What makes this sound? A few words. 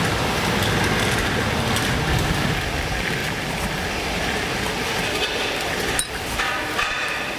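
knife chopping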